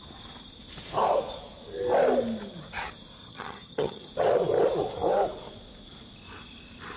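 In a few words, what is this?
dog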